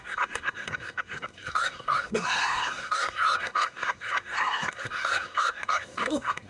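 Two men laughing hysterically in high-pitched cackles, with repeated hand claps throughout.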